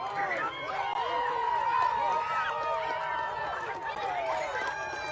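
A crowd of voices shouting and talking over one another, with no single clear speaker. A steady high tone runs through the middle few seconds.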